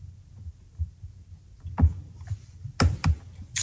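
A handful of short computer clicks, mouse and keyboard, picked up by a video-call microphone while screen sharing is being started. Faint at first, louder from about halfway through, over a faint low hum.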